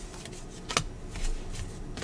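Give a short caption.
Basketball trading cards being flipped through and sorted by hand: a soft rustle and slide of card stock, with a handful of sharper clicks and taps scattered through.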